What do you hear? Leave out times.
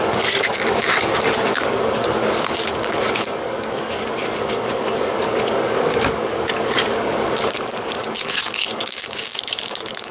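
Foil wrapper of a Pokémon trading card booster pack being torn open and crinkled close to the microphone: continuous crackling with many small sharp clicks.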